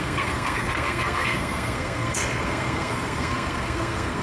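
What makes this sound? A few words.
kitchen ventilation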